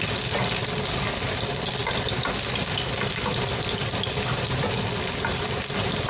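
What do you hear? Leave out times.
Chopped garlic and ginger sizzling steadily in hot oil in a nonstick frying pan, stirred with a wooden spatula that gives scattered light clicks and scrapes against the pan.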